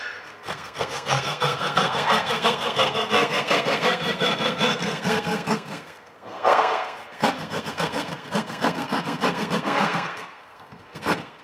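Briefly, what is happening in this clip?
Drywall hand saw (jab saw) sawing through a sheet of sheetrock with rapid back-and-forth strokes, cutting out an outlet-box opening. The sawing comes in three runs.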